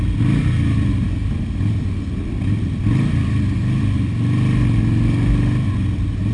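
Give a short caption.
Motorcycle engines running under way in a group ride, heard from a helmet-mounted camera. The engine note rises and falls several times as the throttle changes.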